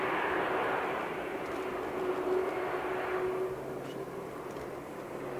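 Boeing 767-300 airliner's twin jet engines running as it rolls past on the ground: a steady rushing noise with a faint steady hum underneath, easing slightly about three and a half seconds in.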